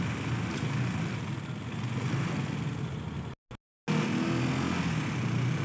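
Motorcycle engine running noisily while riding in traffic, with a steady low hum and road and wind noise. The sound cuts out completely for about half a second a little past halfway.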